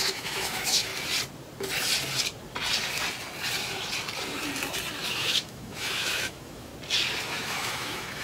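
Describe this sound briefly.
Plastic card scraped repeatedly across wet paint on paper.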